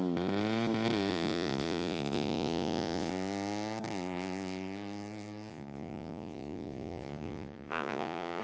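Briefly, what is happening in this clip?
Modified 130cc bebek (underbone) engine in a grasstrack dirt bike, revved hard and ridden, its pitch climbing and dropping again and again as the throttle opens and closes.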